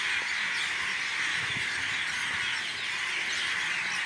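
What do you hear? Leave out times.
A large flock of birds in the trees chirping all at once: a dense, steady chorus of overlapping calls.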